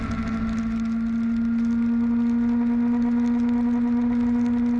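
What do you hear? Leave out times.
Kawasaki Ninja motorcycle engine running at speed in the rain.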